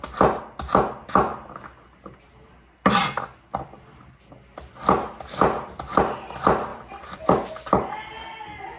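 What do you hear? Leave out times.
Chef's knife chopping garlic cloves on a plastic cutting board.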